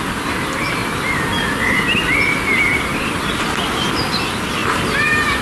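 Birds singing faintly: short whistled phrases that glide up and down, repeated every second or so, over a steady outdoor background hiss, with a sharp click about three and a half seconds in.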